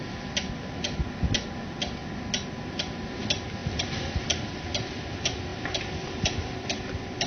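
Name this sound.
cuckoo clock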